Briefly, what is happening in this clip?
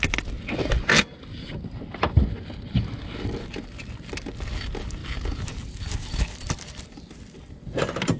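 Metal-on-metal clinks and clicks, scattered and irregular, as a new timing-belt pulley is slid onto its stud on the engine and a socket is fitted onto its bolt.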